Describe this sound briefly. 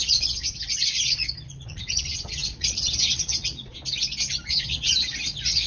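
A flock of lovebirds chattering.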